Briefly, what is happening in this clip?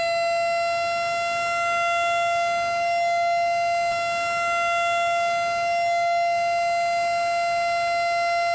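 Siren sounding the signal to break the Ramadan fast.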